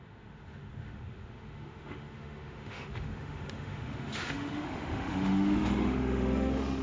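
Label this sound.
car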